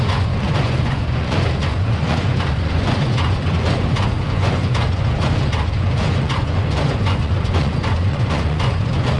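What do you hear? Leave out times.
New Holland small square baler running while it picks up and bales a windrow of hay.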